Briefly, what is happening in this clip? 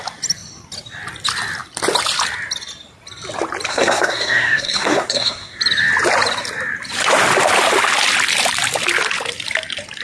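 Water splashing and sloshing in irregular bursts as a hooked carp is drawn into a landing net at the water's edge.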